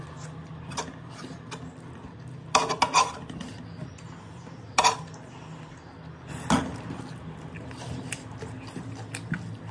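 A metal spoon clinking against a metal dinner plate: a quick cluster of clinks about two and a half seconds in, then single clinks about four and a half and six and a half seconds in.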